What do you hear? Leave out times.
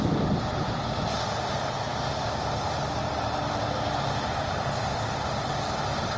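Combine harvester running steadily at work, with wind noise on the microphone.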